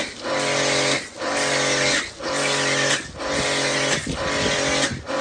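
Pressure washer running and spraying snow foam through a foam lance: a steady motor hum with a hiss of spray that dips briefly about once a second, pulsing regularly.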